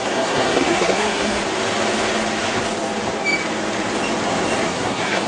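2001 Ford Escort ZX2's 2.0-litre four-cylinder engine running hard at track speed, heard from inside the cabin over steady road and wind noise.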